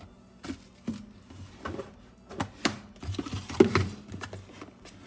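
Scattered knocks, clicks and light clatter of kitchen items being handled on a counter, about a dozen separate strokes, the loudest about three and a half seconds in.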